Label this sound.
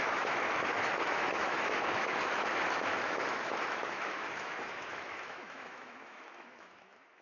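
applause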